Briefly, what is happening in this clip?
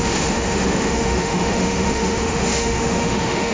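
Heavy construction machinery engine running steadily, a constant drone with a few steady tones.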